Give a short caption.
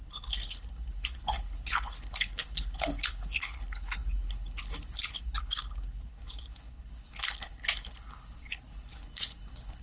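Close-miked chewing and biting: a person tearing meat off a sauced fried chicken drumstick with the teeth and chewing it, a steady run of many short sharp mouth clicks and smacks.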